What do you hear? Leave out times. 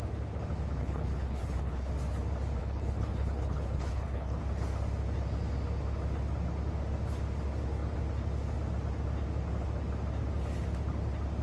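Steady low drone of a city bus's drivetrain and road noise, heard from inside while riding.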